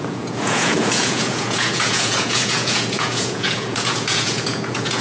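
Dogs' claws clicking on a hardwood floor as they move about: faint, irregular clicks.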